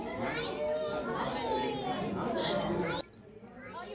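Several voices talking over one another, children's among them. The sound drops abruptly a little after three seconds in, leaving fainter voices.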